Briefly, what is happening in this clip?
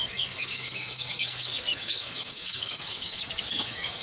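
A flock of white-eyes (pleci) twittering together: a dense, continuous chatter of many overlapping, high-pitched short chirps and trills.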